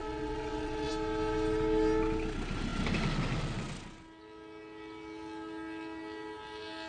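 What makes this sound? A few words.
train horn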